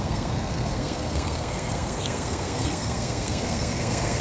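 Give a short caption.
Outdoor ambience.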